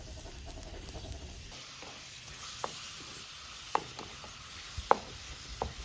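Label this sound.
frying pan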